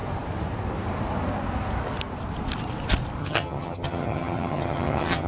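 Wind rumbling on the microphone, with several sharp clicks and knocks from about one and a half seconds in, the sounds of a handheld camera being moved and bumped.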